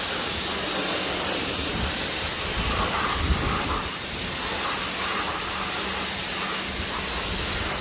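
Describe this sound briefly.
Steady, loud spraying hiss of a car-washing jet working on the car, with a faint steady low hum beneath.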